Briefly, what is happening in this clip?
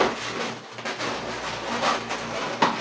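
Twisted 260 latex balloons rubbing and squeaking against each other as hands squeeze and shift the balloon flowers of a bouquet, in an irregular run of scrapes.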